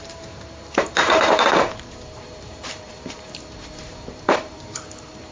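About a second of rapid clinking and scraping against a small bowl of salsa as food is scooped from it, followed a few seconds later by a single sharp knock.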